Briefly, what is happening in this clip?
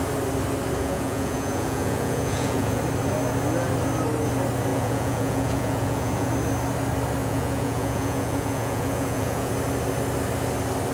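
Hurco BMC-20 CNC vertical machining center running through its program cycle, with a steady mechanical hum and a couple of low tones.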